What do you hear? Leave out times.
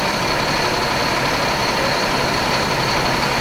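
Military vehicles' diesel engines idling steadily, a continuous low hum.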